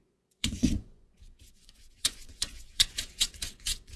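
Angled paintbrush scrubbing watercolour across paper: one stroke about half a second in, then a quick run of about ten short strokes from about two seconds in.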